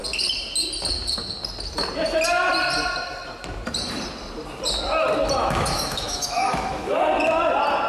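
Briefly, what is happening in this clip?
Live basketball game sound in a large gym hall: a ball bouncing on the wooden court, with players' voices calling out on court. The calls come in short bursts and sharp knocks are scattered throughout.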